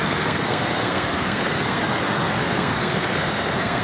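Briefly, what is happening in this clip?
Muddy floodwater from a river in flood pouring over a low weir, making a steady, unbroken rush of water.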